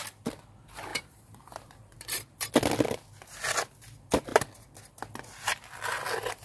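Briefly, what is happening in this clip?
Steel pointing trowel scraping lime mortar off a small hawk and packing it into the joints and voids around a stone in a wall: irregular gritty scrapes with light clicks of metal on stone.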